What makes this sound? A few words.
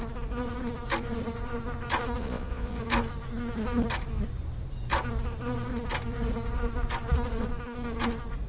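ticking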